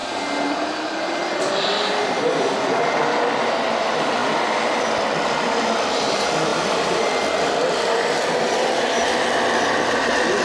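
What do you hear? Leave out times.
Radio-controlled model Liebherr wheel loader running, a steady whirring of small motors with a faint whine that rises and falls in pitch as it drives and moves its bucket.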